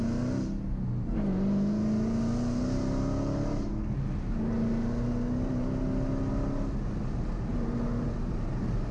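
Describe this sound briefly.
Dodge Challenger SRT Hellcat's supercharged V8 running at idle.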